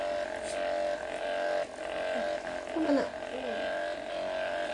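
Handheld percussive massage gun running with a steady motor hum, which dips briefly about two seconds in. A short falling sound near three seconds in is the loudest moment.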